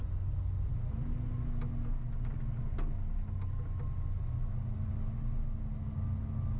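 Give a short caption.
Snow plow vehicle's engine running steadily under load as its front blade pushes slush along the road: a continuous low rumble.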